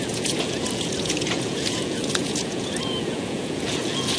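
Muddy floodwater of a wadi in spate rushing past steadily, with small splashes as a hand dips into and flicks the water at the edge. The sound drops out abruptly just before the end.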